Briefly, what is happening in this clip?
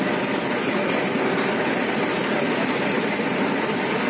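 Narrow-gauge Kangra Valley toy train pulling out of a station, heard from the open coach doorway: the steady running noise of the coaches' wheels on the rails, with a thin, steady high whine.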